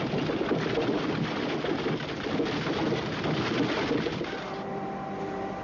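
A dense, pattering rush of noise that cuts off about four and a half seconds in, leaving a steady machinery hum with a few fixed tones.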